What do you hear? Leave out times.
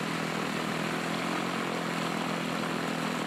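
Ultralight airplane's propeller engine running steadily at low taxi power, over a wide rushing hiss.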